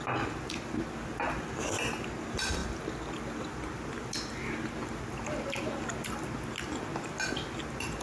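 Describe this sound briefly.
Close-up eating sounds: faint chewing.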